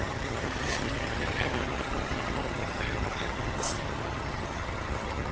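Honda Fan 160's single-cylinder four-stroke engine running at low road speed, heard as a steady low rumble through the helmet microphone along with wind noise.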